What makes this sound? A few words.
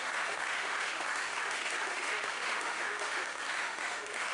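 applause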